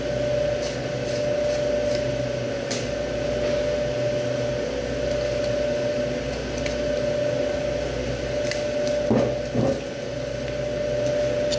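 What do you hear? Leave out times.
Steady mechanical hum from running room equipment, with one mid-pitched tone held throughout.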